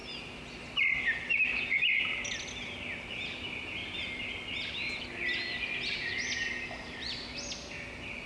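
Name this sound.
bird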